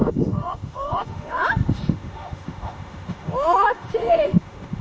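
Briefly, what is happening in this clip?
Several people's voices calling out and whooping, overlapping short cries that rise and fall in pitch, with no clear words.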